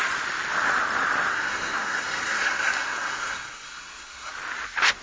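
Wind rushing over a paraglider pilot's microphone in flight, loud for about four seconds and then easing off, with a single sharp click about five seconds in.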